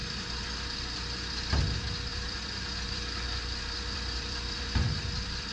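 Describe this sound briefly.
Volvo FE320 dump truck's six-cylinder diesel idling steadily while the tipper body is lowered.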